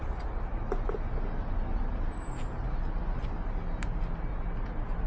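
Steady low outdoor rumble, like distant traffic or wind on the microphone, with a couple of faint clicks from gloved hands handling the wires and a brief high falling chirp about two seconds in.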